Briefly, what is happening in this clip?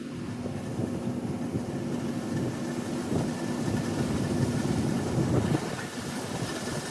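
Combine harvester cutting soybeans, its engine and threshing machinery running steadily.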